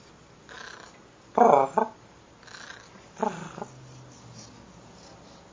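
Orange tabby cat meowing: four short meows about a second apart, the second the loudest, followed by a brief low purr.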